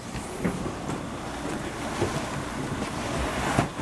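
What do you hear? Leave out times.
Handling noise from a hand-held camera rubbing and knocking against clothing, with several sharp knocks, over a steady background of a bus engine running and wind on the microphone. Indistinct voices are heard now and then.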